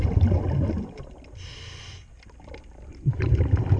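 A scuba diver breathing through a regulator underwater. A loud rush of exhaled bubbles comes first, then a short hiss of inhaling about two seconds in, then another rush of bubbles near the end.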